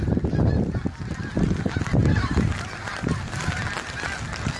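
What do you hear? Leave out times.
A large flock of geese honking continuously overhead, many calls overlapping into a steady chatter.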